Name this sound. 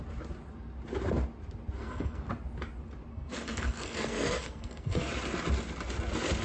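tissue paper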